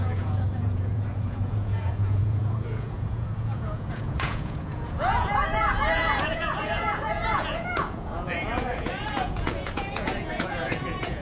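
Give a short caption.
Softball players and onlookers talking and calling out across the field.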